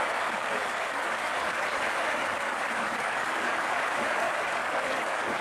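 Football stadium crowd applauding, a steady unbroken clapping.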